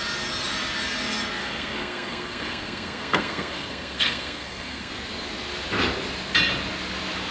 langenfeld, steel factory
industry - recording ion a factory for steel production- company Schmees - here: feinschliff der stahlform
soundmap nrw/ sound in public spaces - in & outdoor nearfield recordings
Langenfeld, Germany